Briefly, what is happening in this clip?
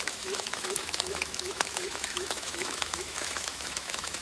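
Water dripping through the forest after rain: faint, scattered ticks and pattering of drops on leaves.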